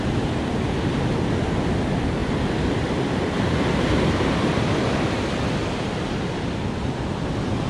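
Ocean surf breaking and washing up a sandy beach in a steady rush, with wind buffeting the microphone. A short, loud pitched sound cuts in just before the end.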